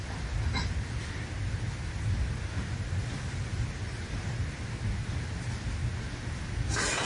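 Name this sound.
handling noise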